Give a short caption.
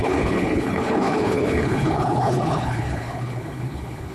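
A tram passing by.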